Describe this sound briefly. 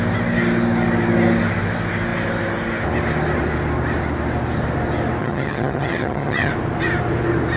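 Many crows cawing together without a break, harsh overlapping calls from a flock in the air.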